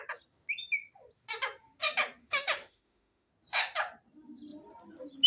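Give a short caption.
Rose-ringed parakeet calling: a string of short, harsh squawks and rapid chattering notes.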